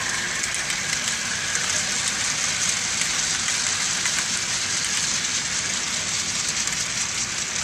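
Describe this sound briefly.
Model trains running on a layout: a steady rolling clatter of small wheels on track with motor hum.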